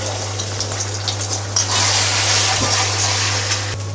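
Beaten egg sizzling in hot oil in a metal kadai, with a few short clicks and scrapes of a metal spatula as it is stirred and broken up. A steady low hum runs underneath.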